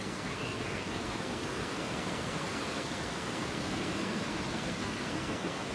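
Manning Wardle L class saddle-tank steam locomotive working slowly, heard as a steady hiss of escaping steam with no distinct exhaust beats.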